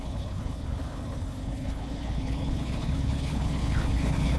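Motorcycle engines running steadily as two motorcycles ride through shallow floodwater, growing louder as they approach.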